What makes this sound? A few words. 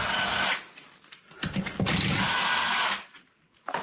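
power drill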